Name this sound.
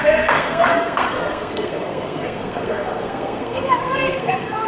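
voices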